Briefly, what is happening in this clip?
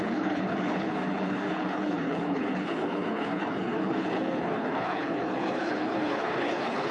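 A pack of 410 sprint cars racing, several 410-cubic-inch V8 engines heard at once, their pitches wavering up and down as they go around the track.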